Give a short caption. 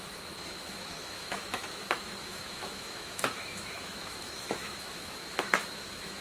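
Irregular light clicks and scrapes of old copper windings being pulled out of an electric motor's stator, over a steady high-pitched insect trill.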